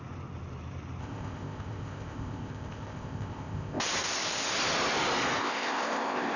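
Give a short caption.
A vessel's engines hum steadily.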